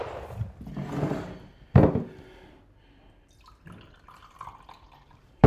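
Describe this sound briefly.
Water splashing in a sink in separate sudden splashes.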